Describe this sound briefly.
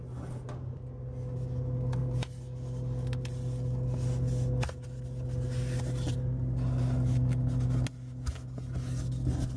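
Plastic crisper drawers and the cover panel inside a GE Profile refrigerator being handled and pulled loose, with repeated clicks, knocks and scrapes. Under them is a steady low hum from the refrigerator running, a unit that would not shut off because ice had built up on its evaporator coils.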